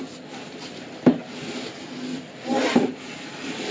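Plastic-wrapped monitor parts being handled inside a cardboard box: packaging rustling, with a sharp knock about a second in and another about three seconds in, the second amid a burst of rustling.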